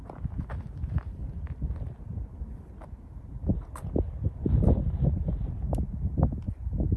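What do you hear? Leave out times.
Wind buffeting the microphone with an uneven low rumble, over scattered footsteps and small crunches on gravel and dirt and a few light clicks. No gunshot is heard.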